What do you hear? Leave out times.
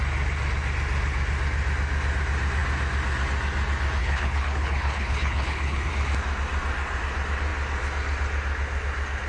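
Diesel-electric locomotive R110 hauling a passenger train past at low speed.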